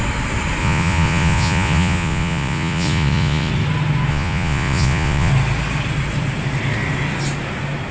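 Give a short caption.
A tricycle's motorcycle engine idling steadily while the double-headed 12-volt fans run.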